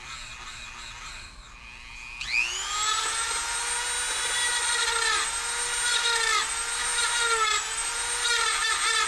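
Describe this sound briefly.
Dremel rotary tool grinding out the hole in a plastic airsoft piston.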